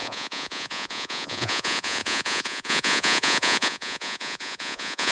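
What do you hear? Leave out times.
P-SB7 spirit box sweeping through radio stations.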